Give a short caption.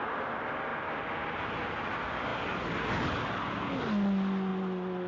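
Race car engines running at speed as the cars pass close by.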